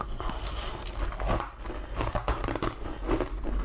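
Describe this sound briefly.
A mouth crunching and chewing crushed ice close to the microphone: a fast, irregular run of sharp crunches.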